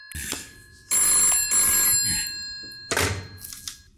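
Black desk telephone's bell ringing: a fading ring, then one more ring of about a second that dies away. Near the end the handset is lifted with a sharp clack.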